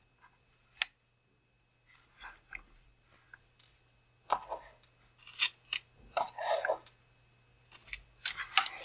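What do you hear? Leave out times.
Hand tools and small plastic and metal parts being handled on a wooden workbench.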